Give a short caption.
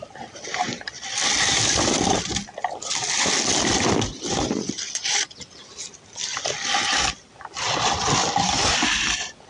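Bilberry shrub leaves and twigs rustling close by as berries are picked by hand, in irregular short bursts with brief pauses between.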